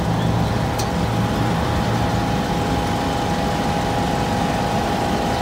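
Steady engine and road noise of a moving car.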